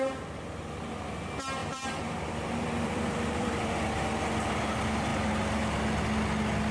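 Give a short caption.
Heavy Scania diesel tractor units running under load as they pass on a hill climb.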